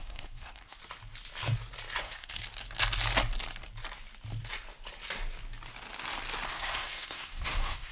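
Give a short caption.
Foil wrappers of Upper Deck Series 2 hockey card packs being torn open and crinkled by hand, in irregular crackling bursts.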